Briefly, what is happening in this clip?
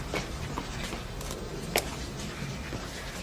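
Footsteps hurrying on pavement: irregular sharp steps over a steady low background noise.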